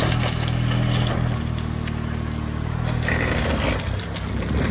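Truck engine running steadily at low revs, with some scraping and clattering on top.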